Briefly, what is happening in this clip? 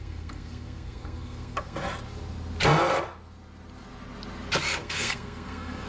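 Cordless drill/driver backing screws out of a ceiling fan motor, run in about a dozen short bursts, the motor whine rising and falling with each trigger pull.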